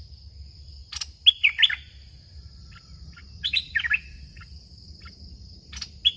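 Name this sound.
bird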